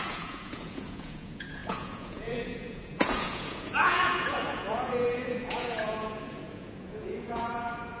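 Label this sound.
badminton racket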